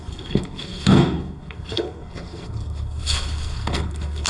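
Sharp plastic clicks and knocks from fuel line fittings and their retaining clips being pushed onto the top of the fuel pump module. Two loud snaps stand out, about a second in and near the end, with lighter handling knocks between them over a low steady hum.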